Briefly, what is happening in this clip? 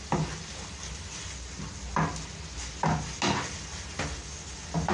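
Ground meat and sliced hot dog frying with a steady sizzle in a nonstick pan, while a wooden spoon stirs and knocks against the pan at irregular intervals, dozens of times.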